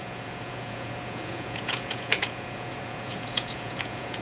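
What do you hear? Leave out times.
Baby squirrel rummaging through and gnawing nuts and cereal in a plastic food bowl: scattered sharp clicks and crackles.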